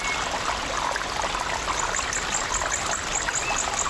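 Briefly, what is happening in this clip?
Recorded nature sounds of a stream trickling steadily.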